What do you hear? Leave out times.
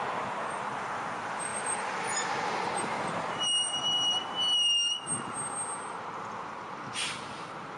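City transit buses pulling out and driving past, engines running under acceleration.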